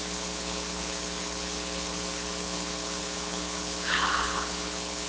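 Steady electrical mains hum in the recording: a low buzz with a row of evenly spaced overtones. A brief soft noise comes about four seconds in.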